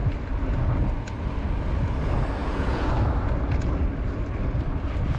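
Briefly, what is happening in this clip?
Wind rushing over the microphone of a moving bicycle on an asphalt road: a steady low rumble with a few faint clicks.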